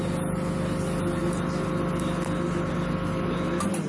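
LG MG-583MC microwave oven running on power with a newly fitted magnetron: a steady hum. Near the end the timer runs out, and the hum stops with a click.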